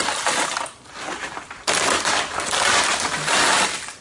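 Foil chip bag crinkling as it is shaken upside down, with the last ghost pepper chips spilling out onto a towel. A short burst of rustling, a pause of about a second, then a longer, louder stretch of crinkling and rattling.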